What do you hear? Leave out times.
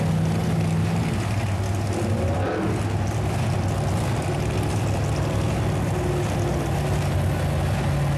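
Several monster truck engines running loud, a low steady drone that shifts in pitch now and then as the trucks roll out and are throttled up and down.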